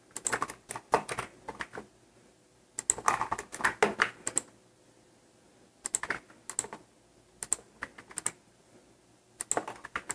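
Computer keyboard keys clicking quietly in about five short bursts of several quick presses, with pauses between. The presses are the Ctrl+R loop-cut shortcut being used again and again.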